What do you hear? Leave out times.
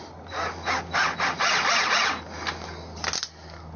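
Cordless drill-driver driving a wood screw through a hinge into a timber wall plate.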